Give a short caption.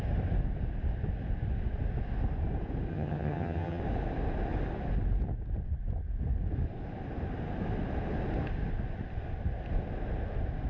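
Wind from the paraglider's airspeed buffeting the camera microphone in flight: a loud, steady rushing rumble that eases briefly a few times.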